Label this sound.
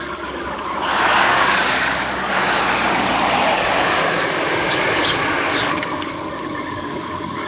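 insect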